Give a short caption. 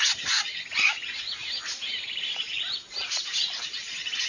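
Bird lure recording of noisy drongos (srigunting): a dense, unbroken chatter of chirps and whistles, with a couple of swooping whistled calls.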